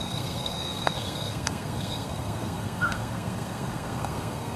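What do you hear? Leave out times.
Outdoor marsh ambience.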